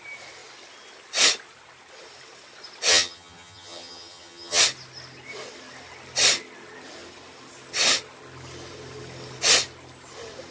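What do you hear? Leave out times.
Bhastrika pranayama breathing.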